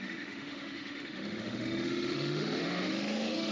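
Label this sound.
truck engine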